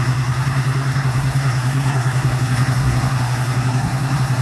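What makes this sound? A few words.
engine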